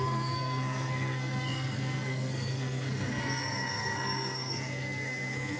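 Multi-spindle CNC woodworking machine for drilling, milling and tenoning, running with a steady low hum and faint whining tones above it.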